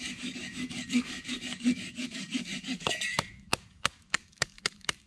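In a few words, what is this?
hand saw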